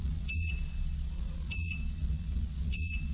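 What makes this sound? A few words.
scanner beeper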